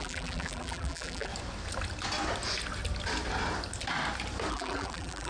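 Long wooden chopsticks stirring raw pork pieces in beaten egg in a stainless steel bowl: wet squelching and sloshing with irregular clicks of the chopsticks against the bowl, over a steady low rumble.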